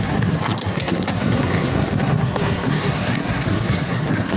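Small outboard motor running at idle under rain and wind noise. A few sharp taps come about a second in and again past three seconds.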